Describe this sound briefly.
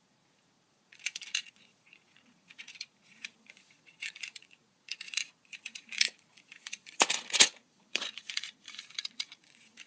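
Plastic Plarail toy train cars (Keio Inokashira Line 1000 series) being handled: irregular clusters of light clicks and rattles as the cars are picked up, turned over and set down on a wooden floor.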